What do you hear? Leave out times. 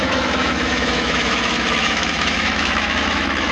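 North American B-25 Mitchell bomber flying past, its two Wright R-2600 14-cylinder radial engines running with a loud, steady drone.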